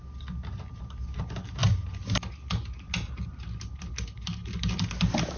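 Small, irregular metal clicks and taps from a screwdriver working at the metal mounting clips on a washer's drive motor.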